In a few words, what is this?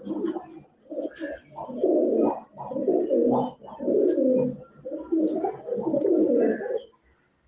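pigeon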